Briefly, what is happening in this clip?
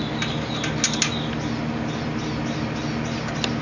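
Sharp metal clinks and taps of a screwdriver and bolt against the alternator and its mounting bracket as the alternator is worked into line with its bolt hole.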